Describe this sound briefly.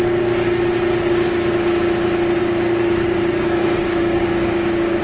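Car engine and road noise heard from inside the cabin while cruising at a steady speed: a constant drone at one unchanging pitch.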